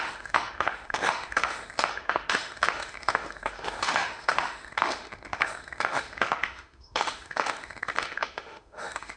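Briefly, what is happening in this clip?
Hockey stick stickhandling a 6-ounce Fly Puck Pro dryland puck on concrete.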